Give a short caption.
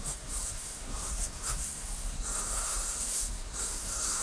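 Pencil scratching across drawing paper while sketching, faint.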